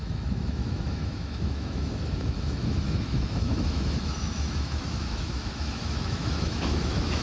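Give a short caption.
A two-car Kominato Railway KiHa 200-series diesel railcar train pulling away from the station and passing close by, its engine running under power along with the rumble of its wheels on the rails.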